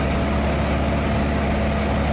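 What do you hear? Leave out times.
Piston engine and propeller of a light single-engine airplane running steadily in flight, a constant drone heard from inside the cockpit.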